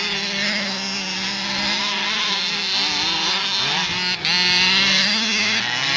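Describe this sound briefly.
Several HPI Baja 1/5-scale RC buggies' small two-stroke petrol engines buzzing and revving, their pitches rising and falling as they are driven.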